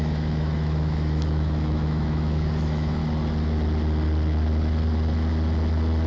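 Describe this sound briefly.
Cessna 172's piston engine and propeller droning steadily in level, continuous flight, a loud low hum with an even stack of engine tones.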